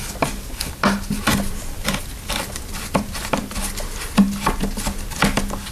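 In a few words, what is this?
screwdriver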